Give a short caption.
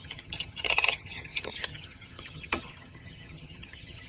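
Cat crunching dry kibble: faint crisp crunches.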